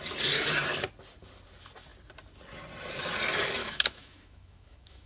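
Cutterpillar Crop paper trimmer with freshly replaced blades: the cutting head slides along its metal rail and slices paper twice, a rasping stroke in the first second and another from about three to four seconds in. The second stroke ends in a couple of sharp clicks.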